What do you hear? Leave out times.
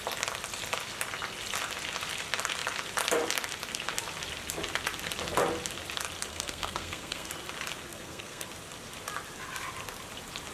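Food sizzling in hot oil in a pan, a steady dense crackle, with a few louder knocks or scrapes of a utensil against the pan.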